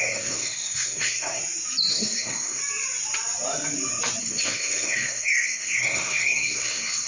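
Birds calling over a steady, high-pitched drone of insects such as crickets. A sharp falling bird note about two seconds in is the loudest sound, and a run of chirps comes about two thirds of the way through.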